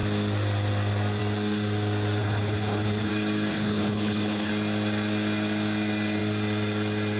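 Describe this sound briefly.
Electric palm sander rigged as a paint shaker running steadily, vibrating two bottles of acrylic paint clamped in PVC holders on its pad to mix the settled pigment; a loud, even buzzing hum.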